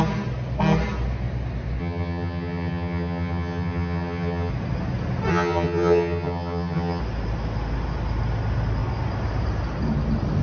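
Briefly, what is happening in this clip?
Semi-truck diesel engines running as the rigs drive past, with short air-horn blasts.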